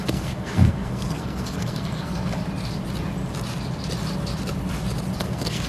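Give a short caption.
Felting needle stabbing through wool into a foam pad: faint rapid ticks and scratches.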